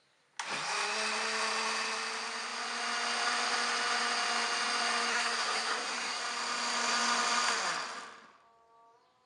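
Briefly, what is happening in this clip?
Electric countertop blender puréeing pumpkin chunks in liquid.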